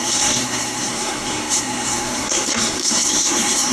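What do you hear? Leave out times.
Steady electrical hum with a few fixed tones running throughout.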